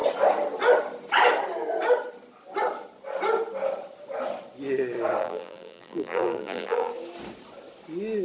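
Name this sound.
dog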